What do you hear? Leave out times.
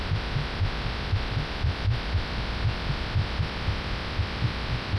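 A woman's fast heartbeat, recorded while she was ill and had taken cough medicine: low thumps in quick close pairs, over a steady hiss and hum.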